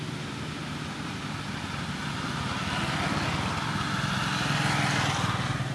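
A motor vehicle passes on the road: a low engine hum and tyre noise grow louder over a few seconds, peak about four and a half seconds in, then fall away.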